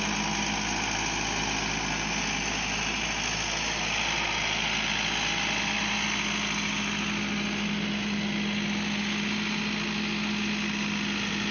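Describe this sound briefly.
John Deere 4720 compact tractor's diesel engine running steadily while its loader bucket grabs and carries sheets of scrap barn tin and boards.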